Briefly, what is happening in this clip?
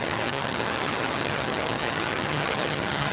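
Heavy rain falling steadily, an even hiss of a downpour with no break.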